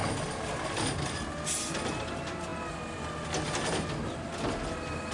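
McNeilus garbage truck running with its diesel engine and hydraulics working as the lift arms raise, with metal clanks. There is a short hiss of air about one and a half seconds in.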